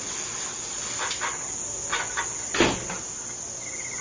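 Steady, high-pitched drone of insects, with a few soft rustles and one brief thump just past the middle.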